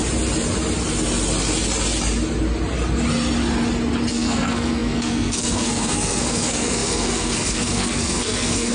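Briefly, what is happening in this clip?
A welding robot's arc torch welding steel.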